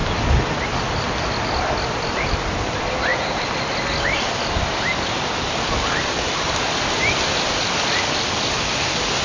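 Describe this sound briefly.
Birds chirping faintly now and then, short high calls and brief trills, over a steady outdoor background hiss.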